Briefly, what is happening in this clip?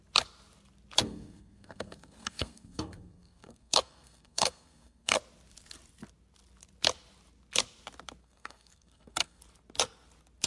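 Slime being squeezed and poked by hand: first a soft crinkling crunch from fluffy blue snow slime.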